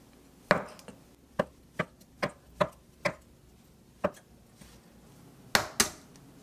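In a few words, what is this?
kitchen knife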